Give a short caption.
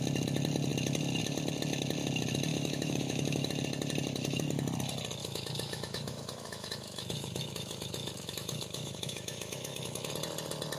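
Backpack brush cutter with a nylon string head running at high speed and cutting grass.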